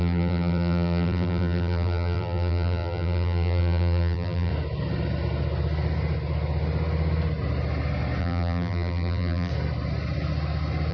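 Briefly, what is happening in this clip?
A truck engine running steadily: a low, even hum under a broad hiss, with no change in pitch.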